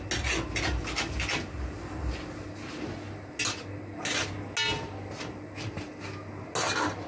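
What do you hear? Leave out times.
Metal spoon scraping and clinking against a frying pan as fried aubergine halves are pressed open for stuffing: irregular light taps and scrapes.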